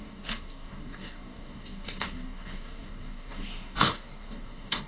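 Eating sounds at the table: scattered sharp clicks of chewing and of fingers mixing rice on plastic plates, with one louder clack about four seconds in as a serving spoon knocks against a bowl.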